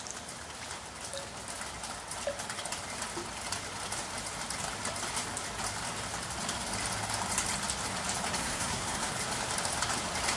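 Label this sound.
rain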